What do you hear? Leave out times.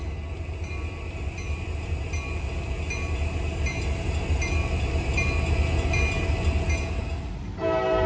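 Two CSX GP40-2 diesel locomotives rumbling past.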